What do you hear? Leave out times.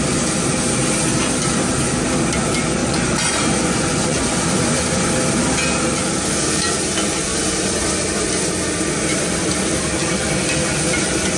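Egg dish frying on a street-stall griddle: a steady sizzle with scattered clinks and scrapes of a metal spatula.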